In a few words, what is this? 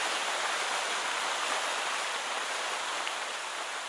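waterfall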